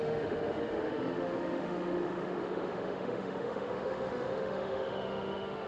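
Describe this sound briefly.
Outboard motor of a small motorboat opening up.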